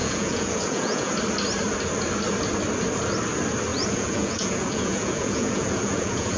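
A steady, high-pitched insect drone over a low, even rumble, with scattered short rising bird chirps and one sharp tick a little past the middle.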